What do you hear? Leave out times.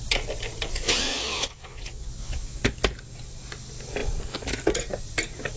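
Cordless power driver run in short spurts to back bolts out of a small engine's plastic air-filter cover and shroud, with clicks and clatter of the tool and plastic parts being handled, over a steady low rumble.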